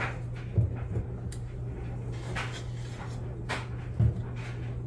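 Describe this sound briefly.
Metal cookie scoop working dough out of a stainless steel bowl onto a baking sheet: light scrapes and clicks, with two sharp knocks.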